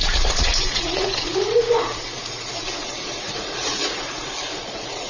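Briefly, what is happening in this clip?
Thick tomato puree poured from a ladle into a pot of simmering gravy.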